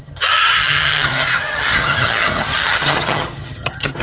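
A horse's laugh-like call: a loud honking cry about a second long just after the start, followed by quieter, shorter vocal sounds.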